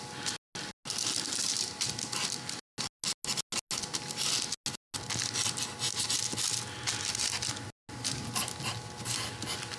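Graphite pencil scratching softly over tracing paper laid on carbon paper, tracing lines in uneven strokes with brief pauses.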